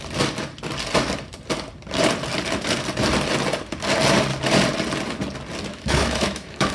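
Clear plastic bags full of Lego Technic pieces crinkling as they are picked up and shifted about, in irregular bursts with the loose parts inside clicking; the loudest handling comes about three and a half to four and a half seconds in.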